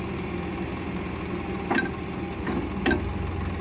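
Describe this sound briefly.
Hitachi excavator's diesel engine running steadily while it handles logs with a grapple, with a few sharp knocks.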